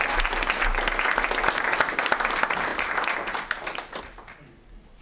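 Audience applauding at the end of a talk, the clapping dying away about three and a half to four and a half seconds in.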